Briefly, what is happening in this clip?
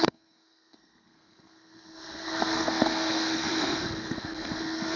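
Shop vacuum running steadily with a held hum, sucking wood chips and debris off a boat's plywood floor through its hose, with scattered clicks and knocks.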